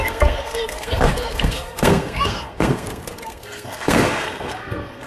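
Aerial fireworks shells bursting overhead: about six sharp booms at uneven intervals, the loudest near the end.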